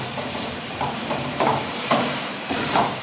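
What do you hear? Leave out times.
Wooden spatula stirring and scraping potatoes, peas and carrots around an aluminium kadhai, over a steady sizzle as the softened vegetables fry on a high flame.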